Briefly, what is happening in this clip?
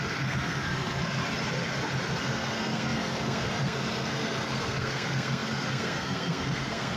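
Engine of a blue machine running at a steady speed, a constant low hum with no change in pitch.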